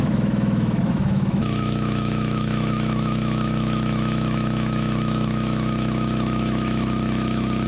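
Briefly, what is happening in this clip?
Tillotson 212 single-cylinder engine on a three-wheeled trike running hard while the trike is held back by a chain.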